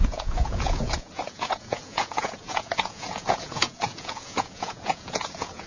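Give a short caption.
Horses' hooves clopping in an uneven, overlapping patter.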